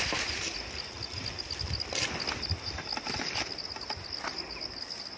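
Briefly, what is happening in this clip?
Insects chirring steadily with a high, finely pulsing note, over scattered rustles and crunches of footsteps in grass and stony ground.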